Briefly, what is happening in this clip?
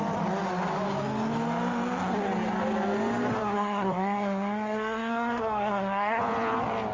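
Rallycross cars racing past, their engines running hard with revs rising and falling through gear changes, several engines heard at once.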